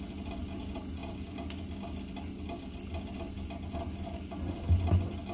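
Eggs, tomato slices and ham frying in a skillet, a soft steady sizzle with faint crackles. A dull knock about four and a half seconds in.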